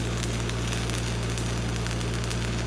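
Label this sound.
welding arc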